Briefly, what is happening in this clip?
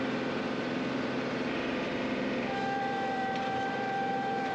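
John Deere compact tractor's diesel engine running as the tractor drives.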